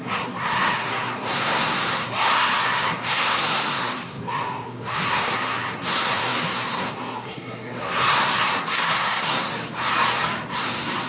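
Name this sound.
weight machine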